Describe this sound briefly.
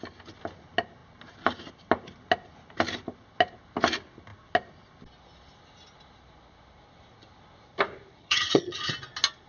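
Thin sheet metal being bent and worked in a steel bench vise.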